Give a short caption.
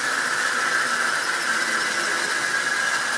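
Tri-ang model train running on the layout's track: a steady high-pitched whine and squeal over the running noise of the wagons.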